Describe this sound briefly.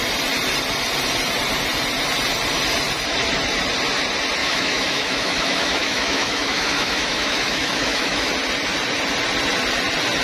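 Band sawmill running, its blade sawing lengthwise through a large log on the carriage: a loud, steady mechanical noise with a hiss of cutting.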